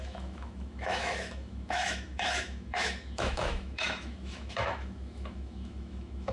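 Knife blade scraping chopped onion and cilantro off a wooden cutting board: a run of about seven quick rasping strokes. Near the end, a few faint clicks of a spoon stirring in the bowl.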